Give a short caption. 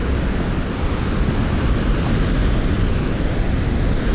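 Ocean surf washing in a steady roar of noise, with wind rumbling on the microphone.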